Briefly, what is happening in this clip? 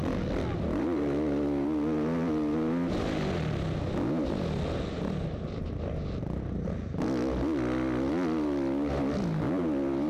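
Dirt bike engine heard up close on board, loud throughout and revving up and down over and over as the rider accelerates, shifts and backs off through the motocross track's jumps and corners.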